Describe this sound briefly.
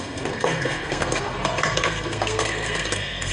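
A fork beating eggs with chopped onion, tomato and green chilli in a bowl: quick irregular clicks and scrapes of the fork against the bowl.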